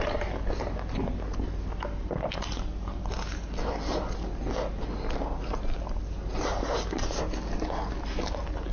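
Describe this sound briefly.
Close-miked chewing and wet mouth noises of a person eating a soft chocolate bun with a dark filling, with frequent sharp mouth clicks.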